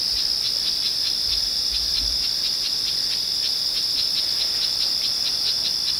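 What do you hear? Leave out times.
Chorus of crickets and other insects: a steady high-pitched drone.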